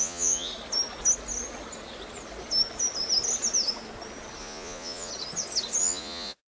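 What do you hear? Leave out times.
A bird singing: several bursts of quick, high chirps and whistled notes over a faint steady hiss.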